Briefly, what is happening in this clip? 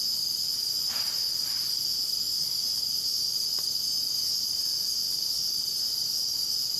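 Night rainforest insect chorus: crickets and other insects trilling in a continuous, steady high-pitched din.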